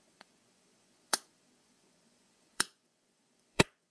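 A 3D-printed ABS peg being squeezed by hand into a tight-fitting hole in a second printed cube gives a faint tick and then three sharp clicks a second or so apart. The clicks are the printed layers ratcheting past each other as the joint forces together and locks.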